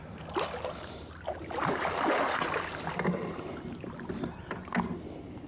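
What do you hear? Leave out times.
Water splashing beside a boat as a hooked blue catfish is brought up and netted.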